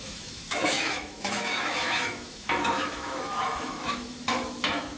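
Asparagus sizzling in bacon grease on a Blackstone flat-top griddle, with metal spatulas scraping across the steel griddle surface several times as the spears are tossed.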